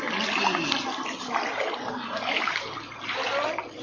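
Clear shallow seawater washing and trickling over pebbles and around rocks at the water's edge, a steady rushing noise.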